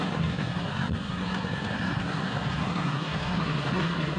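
Kawasaki ZRX1100 inline-four motorcycle engine in a reverse trike idling steadily, with a single brief thump about a second in.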